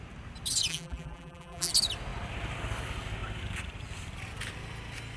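Birds chirping in the background, with two short, sharp high-pitched sounds about a half and one and a half seconds in, over a low steady rumble.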